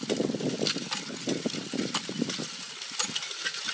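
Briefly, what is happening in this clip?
Horse-drawn disc harrow pulled by a team of draft horses over tilled soil: a rough rumbling clatter with scattered metallic clinks.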